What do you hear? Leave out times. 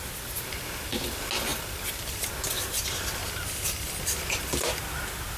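Dinosaur-skeleton puzzle pieces clicking and tapping as they are picked off the table and fitted onto the model.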